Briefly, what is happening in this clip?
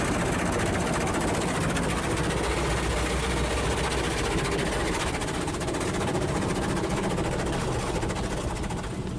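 Belanger Kondor KL2 in-bay car wash spraying water over the car, heard from inside the cabin as a steady loud hiss with a low rumble beneath.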